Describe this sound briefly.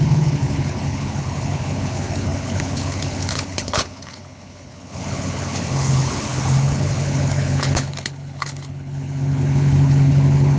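Dodge pickup truck engine idling with a steady low hum as the truck creeps its tyre over a plastic calculator, with a few sharp clicks breaking through.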